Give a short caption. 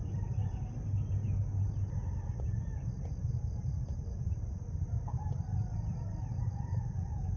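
Rooster crowing and chickens clucking in the background, over a steady low rumble and a steady high-pitched hum.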